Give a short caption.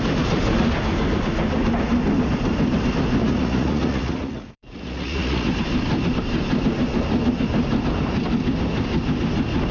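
Steam-hauled heritage train running along the line: a steady rumble of wheels on rail with some clickety-clack.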